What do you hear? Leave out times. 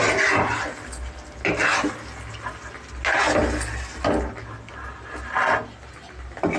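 A metal spatula scraping and stirring thick pea-and-mushroom masala around a metal kadhai, in about five irregular strokes. The mixture is being fried before water is added.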